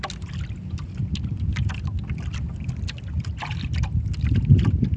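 Sea water lapping against the hull of a small wooden fishing boat over a steady low rumble, with scattered light clicks.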